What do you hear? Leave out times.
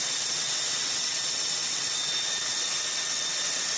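Garrett GTP 70 gas turbine engine running steadily on a test stand: a loud, even rushing hiss with several steady high-pitched whine tones over it.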